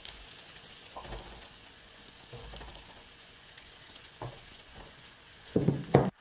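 Onions and potato slices sizzling in hot oil in a stainless steel skillet as the potatoes are scraped in from a bowl with a wooden spatula, with a few light scrapes and knocks. A louder clatter comes about five and a half seconds in and cuts off abruptly.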